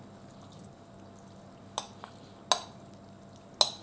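A metal spoon clinking against glass dishes as minced-meat filling is scooped and tipped into a glass baking dish: a few short, light clinks in the second half, over a quiet background.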